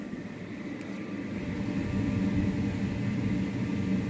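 Electric blower fan of an inflatable bounce house running with a steady hum, getting gradually louder.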